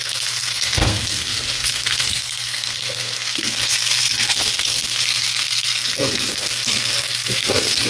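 Split red hot links sizzling and crackling in butter in a cast-iron skillet, with metal tongs knocking and scraping as they turn the links. The sizzle grows louder about three and a half seconds in.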